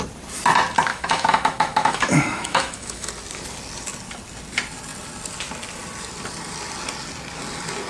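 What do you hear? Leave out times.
Large metal pliers clicking, knocking and scraping against the pinion end of a Subaru WRX STI power steering rack as it is worked on by hand: an uneven run of sharp metallic clicks.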